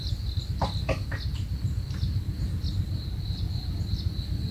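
Insects trilling steadily at one high pitch, pulsing evenly, over a low rumble. A few sharp clicks come about a second in.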